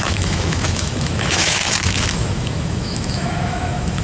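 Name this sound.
foliage rustling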